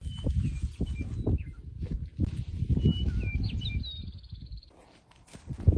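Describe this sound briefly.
Small birds chirping in a few short, high whistles over irregular low rumbling and thuds.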